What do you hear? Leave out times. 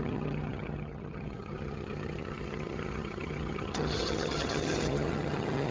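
Tractor engine idling steadily.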